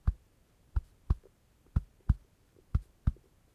Hearbeat simulated by knocking against my sternum with my fist. First louder, then softer. Recorded indoors on a Zoom H1n.
beating, chest, heart, heartbeat